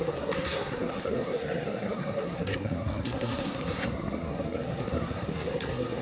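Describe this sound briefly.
Gas burner of a clay tanoor bread oven running with a steady low roar and a steady hum, with a few light knocks of metal tongs against the oven.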